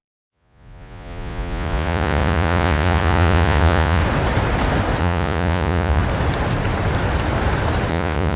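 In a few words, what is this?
noise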